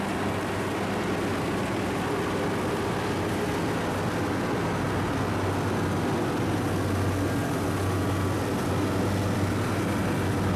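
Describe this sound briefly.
Kubota rice combine harvester's diesel engine and threshing machinery running, a loud, steady drone.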